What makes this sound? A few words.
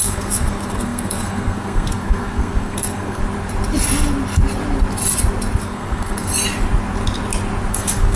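clicks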